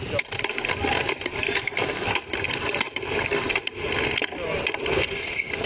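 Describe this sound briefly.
Sports wheelchair rolling and turning on a hardwood gym floor: a low rumble from the wheels with repeated sharp knocks and rattles.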